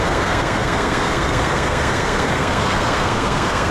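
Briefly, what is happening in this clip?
Steady, even rush of falling mountain water from a cascade close by.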